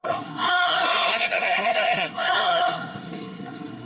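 A goat screaming: one long bleat that wavers in pitch through its middle, then a shorter second bleat.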